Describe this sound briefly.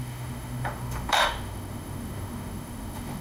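Small metal machinist's squares clinking and knocking as they are handled in and out of their fitted wooden case.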